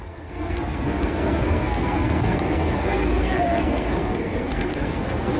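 Outdoor city background: a steady low rumble with indistinct voices, growing louder about half a second in.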